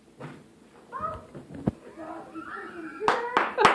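A young child's high-pitched squeals and cries, rising in pitch and getting louder toward the end, with several sharp claps or knocks, the loudest near the end.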